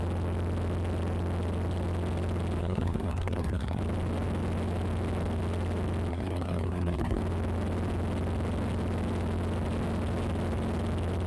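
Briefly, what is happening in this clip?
A light helicopter's engine and rotor running in steady cruise, heard from inside the cabin: a loud, unchanging drone with a strong low hum.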